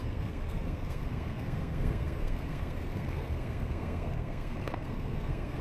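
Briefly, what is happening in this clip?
Bus running along a wet road, heard from inside the cabin: a steady low rumble of engine and road noise with the hiss of tyres on wet tarmac.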